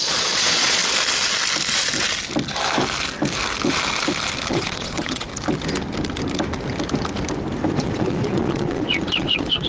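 A plastic wrapper crinkling loudly at the start, fading over the next few seconds. Near the end a bird starts a rapid series of short, high chirps, about five a second.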